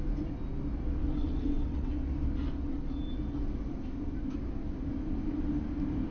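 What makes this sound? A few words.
cough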